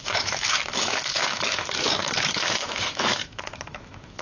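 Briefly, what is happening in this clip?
Foil and packaging crinkling loudly as a chocolate surprise egg is unwrapped, in several long stretches with short breaks.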